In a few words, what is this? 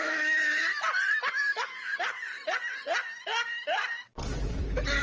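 laughter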